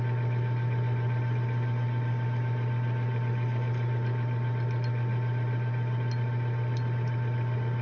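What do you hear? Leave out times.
Metal lathe running steadily with a deep motor hum and a thin whine while a 5/16-inch drill bit in the tailstock chuck drills into the spinning shock reservoir cap, with a few light ticks from the cutting.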